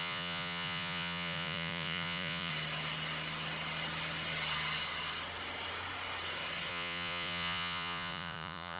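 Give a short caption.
Toyota 2KD four-cylinder turbodiesel driving at highway speed, heard from inside the cab: a steady engine drone over road noise.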